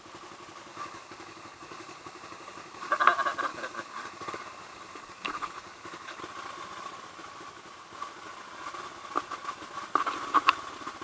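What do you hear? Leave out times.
Off-road motorcycle engine running steadily, with scattered knocks and rattles.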